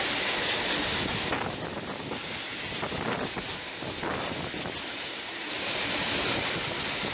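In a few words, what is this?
freight train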